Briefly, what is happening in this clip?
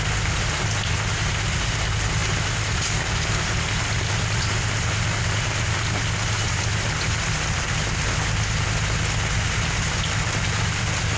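Steady rain falling, an even hiss with a few sharper drip ticks, over a steady low rumble.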